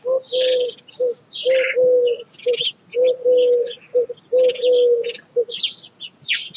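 A dove cooing in a steady repeated phrase of short and drawn-out low coos, with small songbirds chirping in the background.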